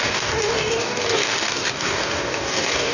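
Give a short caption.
Leafy branches rustling and crackling as a smoking bundle of leaves is held and pressed against the bush, with scattered small clicks.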